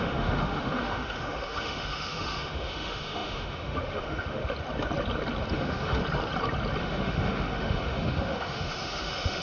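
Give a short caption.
Scuba diver breathing underwater through a regulator.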